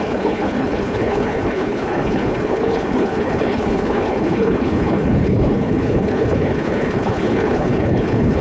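Two DC class diesel-electric locomotives on a coal train, engines running steadily as the train approaches, with a single sharp thump about five and a half seconds in.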